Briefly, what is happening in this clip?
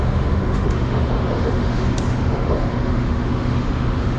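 Steady low engine hum.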